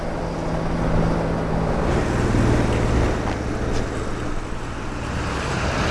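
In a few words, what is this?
engine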